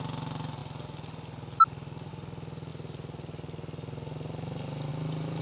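Small engine of a child's four-wheeler running steadily at low speed, getting louder over the last second or two as the quad comes closer. A single short, sharp high sound about one and a half seconds in is the loudest moment.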